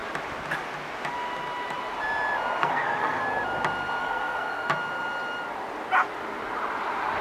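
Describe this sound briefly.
Seaside ambience.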